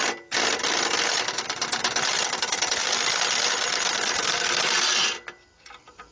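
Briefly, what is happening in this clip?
Impact wrench hammering a 14 mm bolt loose: a short burst.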